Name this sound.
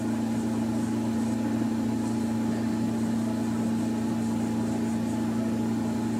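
hum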